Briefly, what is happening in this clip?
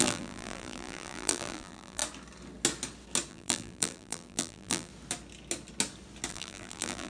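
Two Beyblade spinning tops battling in a plastic stadium.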